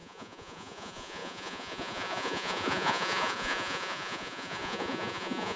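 Small sea waves breaking and washing up the sand at the water's edge, a rushing wash that swells to its loudest about three seconds in and then eases.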